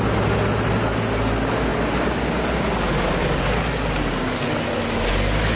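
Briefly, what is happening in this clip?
Off-road SUV engine running hard under load as the stuck truck tries to drive out of deep mud, over a steady noisy wash of churning mud and water.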